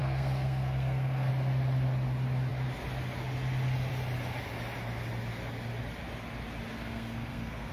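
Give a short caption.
Road traffic on a snow-covered street.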